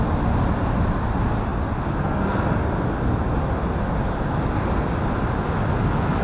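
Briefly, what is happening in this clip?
Steady road traffic noise from cars and taxis on a busy multi-lane road.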